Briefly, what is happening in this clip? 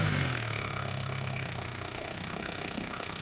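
Mahindra Yuvo 4x4 tractor's diesel engine labouring as it pulls a trailer through deep paddy-field mud, the revs climbing in several surges with short breaks between them.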